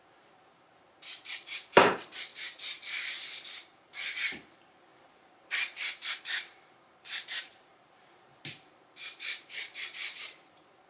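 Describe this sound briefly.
Color Wow aerosol hairspray sprayed onto hair in runs of short, quick hisses.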